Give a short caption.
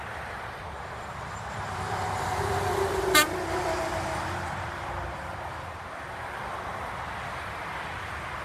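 Passing trucks sounding short air-horn toots.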